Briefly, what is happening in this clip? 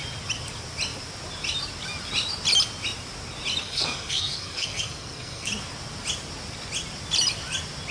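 Australian king parrots chirping while feeding: a steady scatter of short, high chirps.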